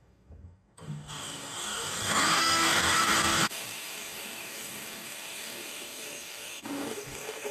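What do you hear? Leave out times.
Cordless drill with a brass step bit boring through the sheet-steel wall of an ammo can. After a few short starts.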